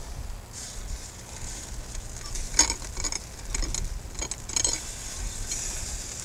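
Sizzling from the open charcoal Pit Barrel Cooker, with a few light metal clicks of the rib hooks and rebar against the grate and barrel between about two and a half and four and a half seconds in.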